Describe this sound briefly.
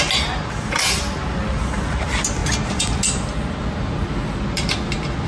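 Metal clicks and knocks from a patient lift's steel boom and mast as they are handled and the boom pivot is pinned.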